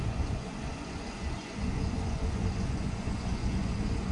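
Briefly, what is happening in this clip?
Hong Kong Light Rail Phase 4 light rail vehicle rumbling as it pulls away along curved track.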